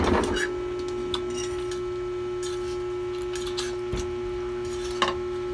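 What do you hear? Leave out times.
Forks and spoons clinking and scraping against plates and a metal serving tray during a meal, in scattered short clicks, over a steady hum.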